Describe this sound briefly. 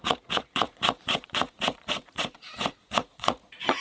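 Kitchen knife cutting red onion on a wooden cutting board.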